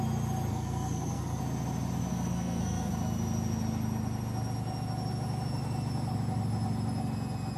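Bush front-loading washing machine on its final spin at 1200 rpm with an extremely unbalanced load: a steady low rumble and hum from the spinning drum, with a high motor whine that slowly falls in pitch.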